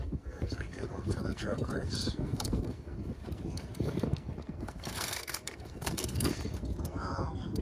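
Indistinct background voices over a low wind rumble on the microphone, with small diecast toy cars clicking and rattling against each other as they are picked out of a plastic bin, most clearly about four and a half seconds in.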